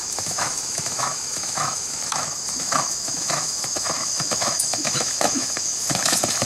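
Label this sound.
horse hooves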